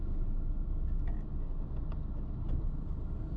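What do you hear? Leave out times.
Car interior noise while driving slowly: a steady low rumble of engine and tyres on the road, with a few faint ticks.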